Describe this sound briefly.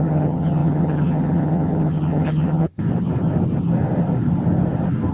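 Audio of a video played through classroom speakers.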